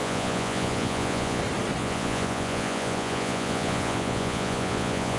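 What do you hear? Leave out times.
Water of the Seine rushing and churning through and below the Barrage de Poses weir: a loud, steady rush of white water.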